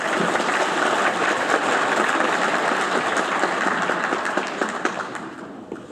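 Audience applauding: dense, steady clapping that dies away over the last second or so.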